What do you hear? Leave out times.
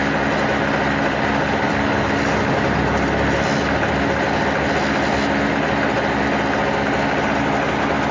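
Small two-stroke engine of a United Power GG950DC portable generator running steadily at idle.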